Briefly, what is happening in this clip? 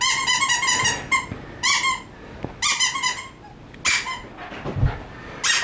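Squeaky dog toy squeezed again and again: short, high squeaks, some single and some in quick runs.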